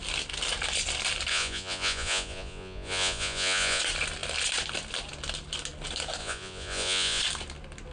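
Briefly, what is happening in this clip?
Clear plastic wrap and a foil pack wrapper crinkling and crackling in the hands as a sealed baseball-card box is unwrapped and the pack inside opened, in uneven bursts with scattered sharp clicks.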